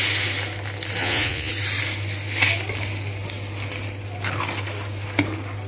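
A spatula stirring sugar into a pan of thick cooked mung bean paste, with soft scraping and squishing and a couple of sharp knocks against the pan, one about midway and one near the end.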